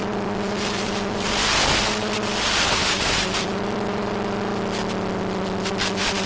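Quadcopter's electric motors and propellers humming steadily at a held pitch, with repeated bursts of hissy crackle over the hum.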